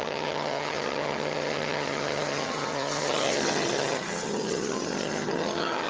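Race truck's engine working hard as it climbs toward the listener and passes close by, loudest about three seconds in, its pitch dropping as it goes away.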